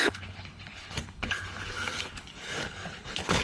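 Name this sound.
unicycle crash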